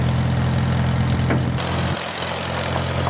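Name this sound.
engine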